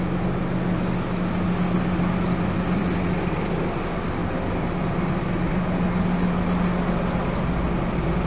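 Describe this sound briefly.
Coach bus engine idling.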